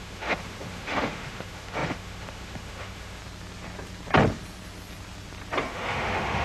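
A few knocks and thuds, the loudest a door slam about four seconds in. Near the end a Volkswagen car's engine starts and keeps running.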